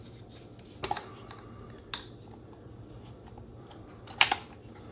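Hard plastic clicks and knocks as a plastic part of an Arrma Mojave 6S chassis is handled with a hex key and refitted: a few sharp clicks, the loudest about four seconds in.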